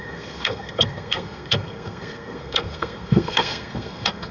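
Boat dash rocker switches being flicked one after another: about eight sharp clicks at uneven spacing.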